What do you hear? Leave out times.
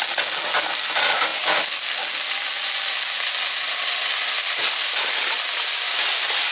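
Two plant-based veggie burger patties frying in a nonstick pan, a steady sizzle with a few small clicks and pops.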